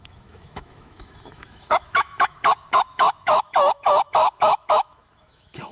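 A run of about a dozen loud, evenly spaced turkey yelps, about four a second.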